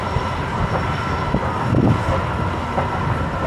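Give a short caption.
Soo Line 2719, a 4-6-2 steam locomotive, rolling slowly past with a steady rumble.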